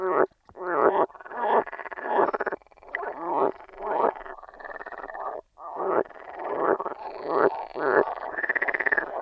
Utena, Lithuania, frogs chorus on hydrophone
very special season of the year. green beasts are everywhere, so let's listen to their chorus. hydrophone recording.